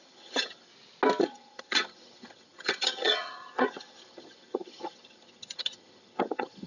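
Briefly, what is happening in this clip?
Tableware being set down on a small cloth-covered table: a string of sharp clinks and knocks from enamel plates, forks and drinking glasses, a few of them ringing briefly.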